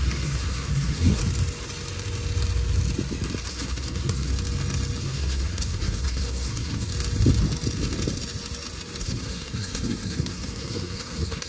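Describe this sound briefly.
Heavy diesel engine running at low speed.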